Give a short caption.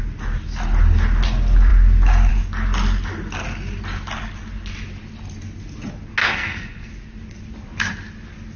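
Sparse, irregular clicks of table tennis balls bouncing in a sports hall.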